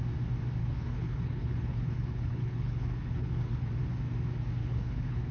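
2006 Nissan Titan's 5.6-litre V8 idling steadily with a low, even hum, running after its starter has been replaced.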